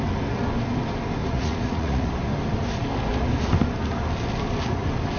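Steady background din of a busy street market: a low rumble of traffic or machinery, with a few faint sharp clicks, such as a knife or plastic bags being handled.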